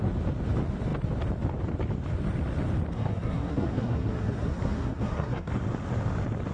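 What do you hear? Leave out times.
Loud, steady wind rush buffeting the microphone on a moving motorcycle, with the sound of the ride underneath.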